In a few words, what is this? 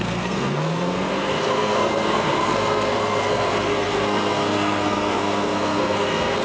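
aircraft engine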